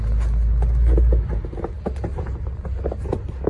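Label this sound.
footsteps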